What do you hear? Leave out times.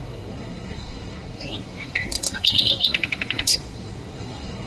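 Common nightingale singing in a high wind.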